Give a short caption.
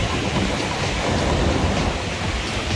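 Waves breaking on the rocks below the pier, with wind buffeting the microphone: a steady, rough rush of surf and wind noise.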